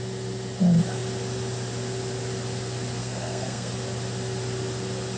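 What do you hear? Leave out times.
A steady low hum.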